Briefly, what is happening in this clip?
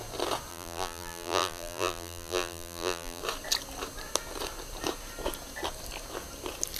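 Close-up chewing and biting of a mouthful of food.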